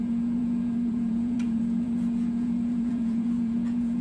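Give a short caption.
Steady electrical hum of a running kitchen appliance, one low even tone that does not change. A few faint knife clicks against a plastic cutting board come through it as the rolls are sliced.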